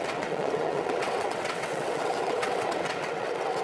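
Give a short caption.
GWR 1500 class pannier tank No. 1501 standing with a steady hiss of escaping steam.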